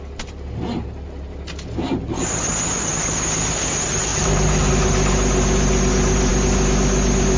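Diesel engine of a JCB 432ZX wheel loader being started. After a few knocks, a high steady whine comes in about two seconds in. The engine catches about four seconds in and settles into steady running, the end of a no-start problem.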